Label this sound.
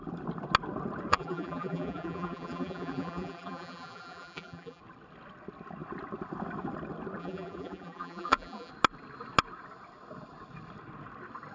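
hammer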